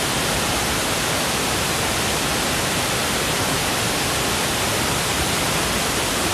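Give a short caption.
A tall waterfall, many strands of water falling down a cliff face, making a steady rushing noise.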